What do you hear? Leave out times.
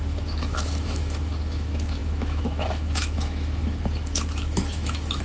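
A person slurping and chewing instant noodles from chopsticks, with scattered short wet mouth smacks and clicks over a steady low hum.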